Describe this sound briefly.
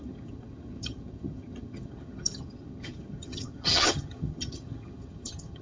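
A person eating boiled cockles.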